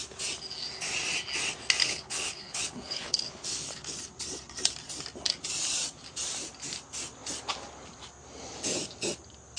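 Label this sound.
rubbing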